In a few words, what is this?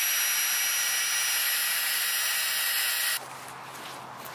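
electric motor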